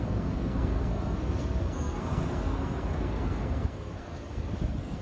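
Outdoor urban background noise: a steady low rumble like distant traffic, easing off somewhat about four seconds in.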